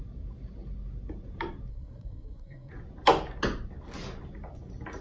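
Light handling sounds as an elastic drive belt is stretched around the wooden pulleys of a drum carder: soft rubbing and scattered small clicks, with two sharper knocks close together about halfway through.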